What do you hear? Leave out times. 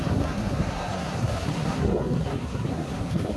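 Mitsubishi six-cylinder diesel engine of a Morooka MST-800E tracked dump carrier running under load as the machine drives and turns on gravel, its tracks rolling over the stones. The level rises and falls as it manoeuvres.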